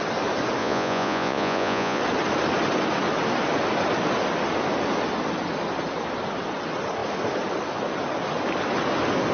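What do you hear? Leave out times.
Ocean surf.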